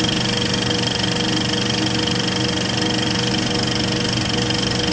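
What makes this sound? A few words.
film projector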